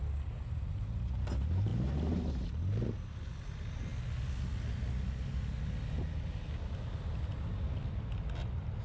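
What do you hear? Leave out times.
Jeep Wrangler Rubicon engine running at low speed as the 4x4 crawls over an off-road obstacle course: a steady low rumble.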